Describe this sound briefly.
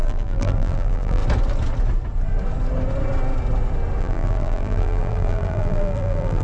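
Skid steer's diesel engine and hydraulics heard from inside the cab.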